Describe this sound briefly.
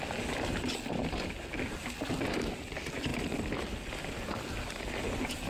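Commencal Meta mountain bike descending a dirt forest trail: tyres rolling over dirt and roots, chain and frame rattling, with frequent knocks over bumps throughout.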